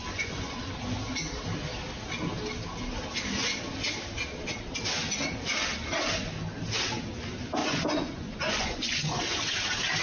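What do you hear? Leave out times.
Water running from a hose onto a tiled floor, with a steady hiss that swells and fades in long stretches. Through it come repeated knife strokes and knocks on a wooden cutting board as a large fish is filleted.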